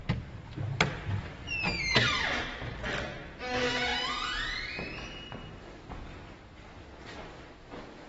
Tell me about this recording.
"Round Noon bells on Sunday April 26 in the time of COVID19" Soundwalk, Chapter LVII of Ascolto il tuo cuore, città. I listen to your heart, city, Sunday April 26th 2020. San Salvario district Turin, walking to Corso Vittorio Emanuele II and back, forty seven days after emergency disposition due to the epidemic of COVID19. Start at 11:55 a.m. end at 00:18 p.m. duration of recording 22'30'', The entire path is associated with a synchronized GPS track recorded in the (kmz, kml, gpx) files downloadable here: